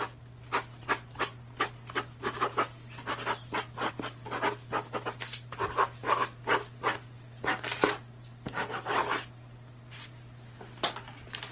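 Pen scratching on paper held on a clipboard, in many short irregular strokes with a brief pause near the end. A steady low hum runs underneath.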